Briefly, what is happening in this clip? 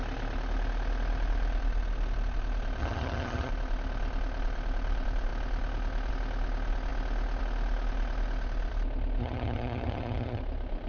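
Delivery van's engine and road noise heard from inside the cab while driving, loud and steady.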